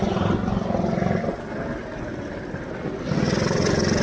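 Shifter go-kart engine running. The throttle eases off about one and a half seconds in, and the engine opens up again near the end.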